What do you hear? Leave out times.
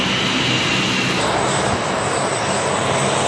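C-130 Hercules's four Allison T56 turboprop engines running on the ground as the aircraft taxis: a loud, steady propeller and engine drone with a high turbine whine.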